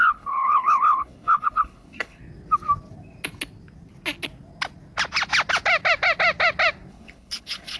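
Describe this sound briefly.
Indian ringneck parakeet calling: wavering whistle-like notes.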